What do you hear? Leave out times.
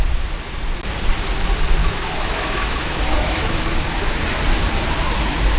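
Rain and wet-road traffic on a city street.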